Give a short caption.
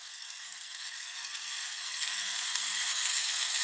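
Battery-operated tin toy robot running.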